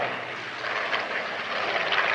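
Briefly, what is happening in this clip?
The piston engines of a Spitfire XIX (Rolls-Royce Griffon) and a Hurricane IIc (Rolls-Royce Merlin) flying as a pair overhead.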